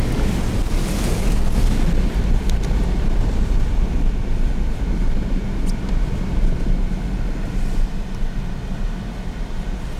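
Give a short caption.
Car driving, heard from inside the cabin.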